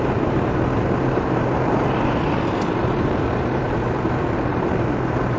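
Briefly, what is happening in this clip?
Steady road and engine noise inside a car cruising at about 90 km/h on a motorway: an even tyre rumble over a low, constant drone.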